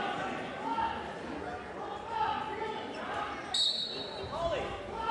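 Voices of spectators talking in a gymnasium, with a short, high referee's whistle blast a little past three and a half seconds in that starts the wrestling bout.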